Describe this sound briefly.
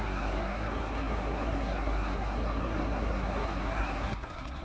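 Heavy earthmoving machine's diesel engine running steadily with a deep hum.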